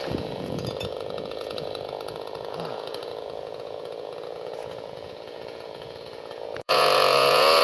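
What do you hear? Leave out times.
Chainsaw engine running, its pitch falling from a high rev to a lower speed.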